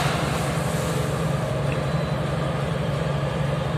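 Steady low background hum with hiss, unchanging throughout.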